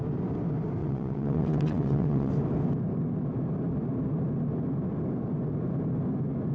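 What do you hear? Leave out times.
Steady cabin noise of an Airbus A330-200 in cruise: a loud, low, even rush of engines and airflow.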